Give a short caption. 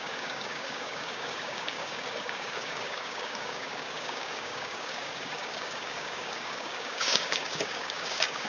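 Small woodland creek running steadily, faint.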